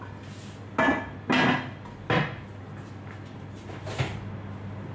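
Metal roasting pot and its lid clattering as they are handled: three sharp clanks with a brief ringing tone in the first two and a half seconds, then lighter knocks about four and five seconds in, over a steady low hum.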